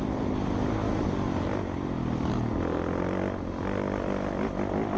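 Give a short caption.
Several motocross bikes racing together, their engines revving hard and falling back as they accelerate, shift and pass. Engine notes overlap and rise and fall in pitch over and over without a break.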